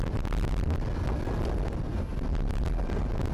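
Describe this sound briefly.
Car driving along a rough, narrow road, heard with the microphone held out of the window.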